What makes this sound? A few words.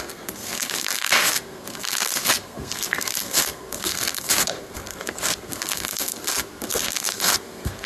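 slime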